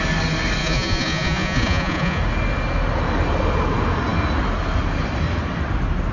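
Rear cars of a long double-stack intermodal freight train rolling away on the rails: a thin wheel squeal fades out about two seconds in, with a brief knock just before, and a steady low rumble of the wheels carries on.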